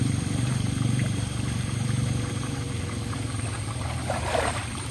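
Water pouring from a large pipe outlet and splashing into a pond, over a steady low mechanical hum.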